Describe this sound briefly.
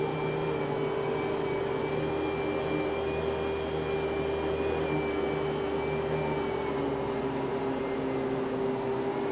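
2000 Kenmore Progressive canister vacuum running, with its power nozzle working over carpet: a steady motor hum under a high whine that wavers slightly in pitch. The canister holds the larger early Panasonic-built motor, which sounds odd for this line.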